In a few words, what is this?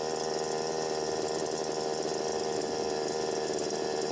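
brush cutter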